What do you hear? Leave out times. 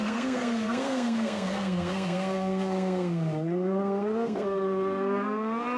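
Race-prepared Volkswagen Golf Mk1 hillclimb car's engine revving hard through a hairpin. The pitch wavers and sinks as it slows.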